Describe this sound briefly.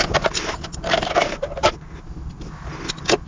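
Fast-forwarded handling noise of a plastic Ideal Standard/Armitage Shanks flush valve being worked with pliers to get the old diaphragm washer off: a quick run of irregular clicks and scrapes.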